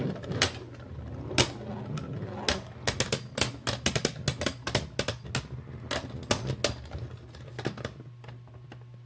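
Two Beyblade Burst tops, Dusk Balkesh B5 and Right Artemis A5, clashing in a plastic stadium: rapid plastic-on-plastic clacks, densest about three to six seconds in, over a steady low hum. The clacks thin out near the end as one top wobbles toward a stop.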